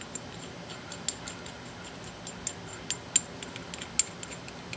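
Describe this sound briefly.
Light metallic clicks and clinks of a bolt being handled and turned by hand in the freshly tapped holes of a machined aluminum adapter.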